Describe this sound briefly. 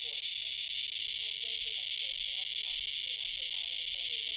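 SE International CRM-100 radiation monitor's audio clicking at a very high count rate, about 10,000 to 22,000 counts per minute.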